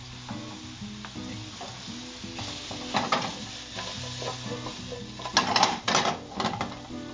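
King oyster and shiitake mushrooms sizzling in butter in a nonstick frying pan, stirred and tossed with a silicone spatula. Louder scrapes and tosses come about three seconds in and again around five and a half to six and a half seconds in, over a steady sizzle.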